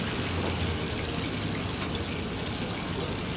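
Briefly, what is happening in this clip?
Steak frying in melted butter in a nonstick pan: a steady sizzle as wooden chopsticks push and turn the meat.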